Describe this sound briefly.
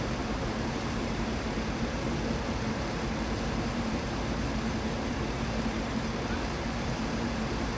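Bucket truck's engine running with a steady hum.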